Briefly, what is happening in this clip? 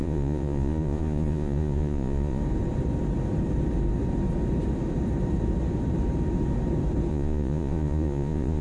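Cabin noise of an Airbus A321neo climbing out after takeoff: the steady roar of its Pratt & Whitney PW1100G geared turbofans and the airflow, heard from inside the cabin.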